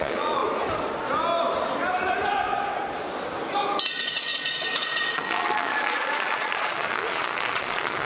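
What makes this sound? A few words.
bell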